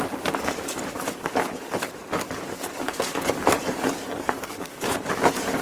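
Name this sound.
knocks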